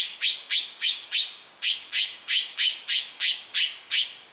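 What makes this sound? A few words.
animal call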